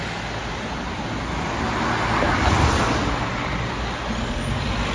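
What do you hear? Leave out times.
Road traffic on a city street: cars driving past with a steady low rumble.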